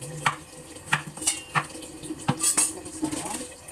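Kitchen knife chopping carrots on a cutting board: a sharp knock of the blade on the board about every half second.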